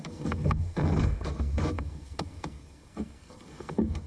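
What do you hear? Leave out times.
Handling noise from the camera being grabbed and turned around in the canoe: a low rumble of rubbing with irregular knocks and sharp clicks.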